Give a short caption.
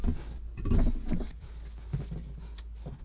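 Metal parts of a Sheen flame gun being handled and fitted together: scattered clinks, taps and scrapes of the brass fuel tank.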